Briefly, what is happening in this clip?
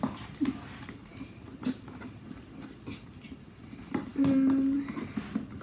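Scattered clicks, snips and plastic rustling from cutting and handling the plastic wrapping of a toy ball.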